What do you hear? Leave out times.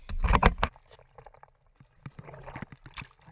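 Water splashing and sloshing right at an action camera held at the surface by a swimmer moving through the water.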